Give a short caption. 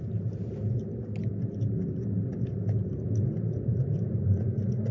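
A person biting and chewing a chicken wrap, heard as faint wet clicks over the steady low rumble of a car interior.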